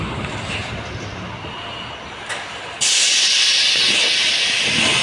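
LVS-86K tram slowing to a stop with a low running rumble, then about three seconds in a sudden loud hiss of air that slowly fades.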